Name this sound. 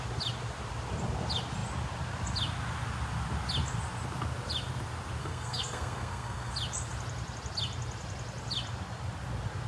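bird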